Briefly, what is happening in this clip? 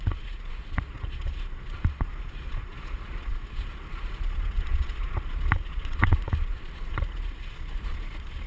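Mountain bike rattling and clattering over a bumpy dirt trail, with frequent irregular sharp knocks, over a steady low rumble of wind on the microphone.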